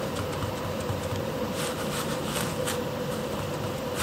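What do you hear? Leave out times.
Light scratching and crinkling of a kitten's claws on a thin plastic sheet, in short bursts.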